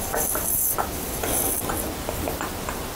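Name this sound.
clicks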